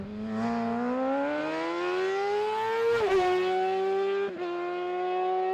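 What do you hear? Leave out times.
Race car engine revving hard through a cone slalom.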